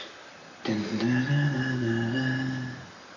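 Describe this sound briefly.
A coin scratching the silver coating off a scratchcard in quick rubbing strokes, faint.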